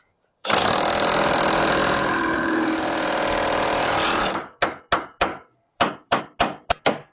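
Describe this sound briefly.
Cordless impact wrench running down the pitman arm nut on a Jeep Wrangler TJ's steering gearbox: a few short bursts.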